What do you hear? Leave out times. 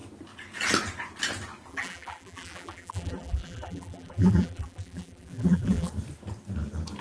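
Pit bull eating raw food close to a microphone: irregular wet smacks, licks and crunches of chewing, in uneven bursts.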